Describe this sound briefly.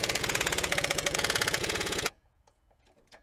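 Impact wrench running the lug nuts onto a car wheel.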